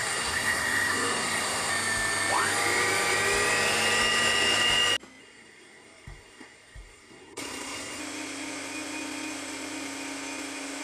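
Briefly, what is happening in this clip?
Breville stand mixer motor running, its beater creaming butter, sugar and vanilla in a steel bowl.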